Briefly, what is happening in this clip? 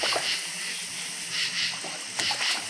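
Night chorus of calling insects.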